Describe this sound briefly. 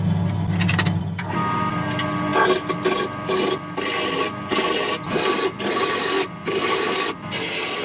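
A gouge cutting a spinning branch blank on a JET wood lathe: a loud, rough scraping broken by many short pauses as the tool comes off and goes back onto the wood.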